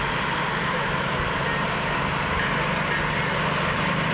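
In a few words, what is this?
engine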